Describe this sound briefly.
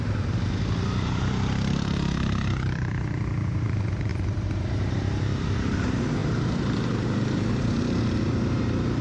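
Quad bike (ATV) engine running under throttle as it is ridden off-road, the revs rising and falling.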